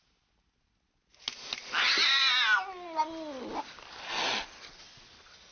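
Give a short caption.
Two sharp clicks.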